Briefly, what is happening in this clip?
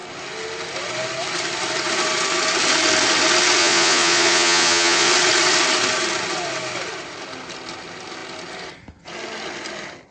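Power drill spinning a Lego V12 engine model.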